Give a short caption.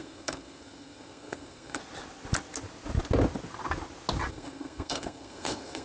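Gloved hands handling tools and hardware: scattered light clicks, knocks and small metallic clinks.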